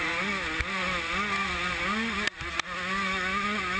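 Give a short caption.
125cc two-stroke motocross bike's engine revving hard, its pitch rising and falling again and again as the rider works the throttle and gears through the track, with a couple of brief throttle cuts.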